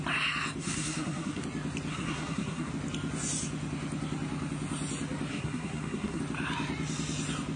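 An engine running steadily with an even pulsing hum, with several short bursts of noise over it.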